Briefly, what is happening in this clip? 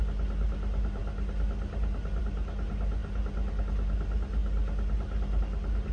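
Miele W1 front-loading washing machine running, with a steady motor hum over a heavy low rumble.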